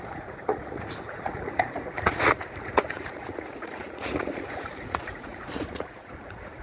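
Seawater sloshing and lapping against a wooden pier in a steady wash. Several sharp clicks and knocks come through it, the loudest a cluster about one and a half to two and a half seconds in.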